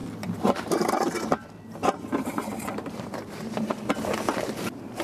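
Rustling of a padded fabric storage bag as an Omnia stovetop oven is worked into it, with a scatter of light knocks and clicks from the oven's metal pot and lid being handled.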